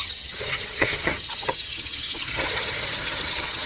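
Cold tap water running from a faucet into a bowl of hot water, a steady stream with a few small clicks about half a second in.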